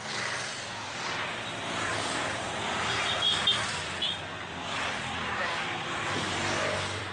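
Several escort motorcycles riding past in a group, their engines running steadily, over the chatter of a roadside crowd. Brief high-pitched tones sound about halfway through.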